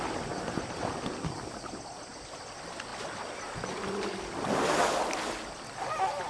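Asian elephants wading through a muddy forest pool, water sloshing and splashing around their legs, with one louder splash about four and a half seconds in.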